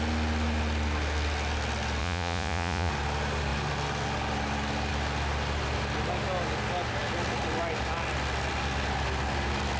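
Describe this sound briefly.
Farm tractor's diesel engine running hard under load as it pulls a weight-transfer sled, loud and steady, its pitch shifting now and then.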